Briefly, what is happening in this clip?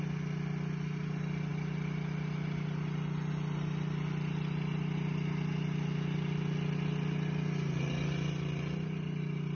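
Honda GX630 V-twin engine running steadily, driving the trailer's pressure-washer pump.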